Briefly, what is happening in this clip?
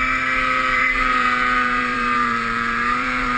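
Snowmobile engine, the two-stroke of a Polaris RMK Assault, revving with the throttle as the sled ploughs through deep powder.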